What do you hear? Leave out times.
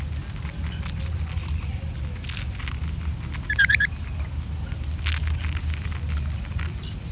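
Rainbow lorikeets feeding, giving a few short chirps now and then amid light pecking clicks, over a low steady rumble.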